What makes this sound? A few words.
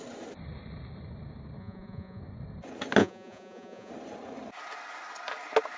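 power tool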